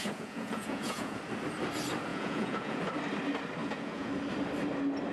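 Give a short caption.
Steam locomotive working a train, with wheels clattering over the rail joints and steam hissing.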